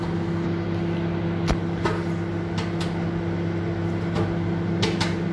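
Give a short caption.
Microwave oven running with a steady hum while popcorn kernels inside start to pop.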